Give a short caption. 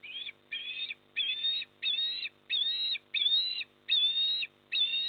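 Osprey calling.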